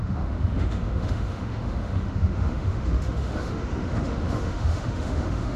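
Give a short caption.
Electric tram running on street tracks.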